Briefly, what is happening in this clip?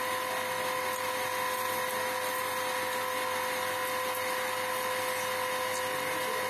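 A steady hum with two constant tones, one an octave above the other, over a faint even hiss, with a few faint ticks now and then.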